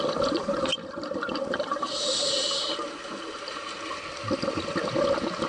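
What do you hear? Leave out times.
Scuba diver breathing through a regulator.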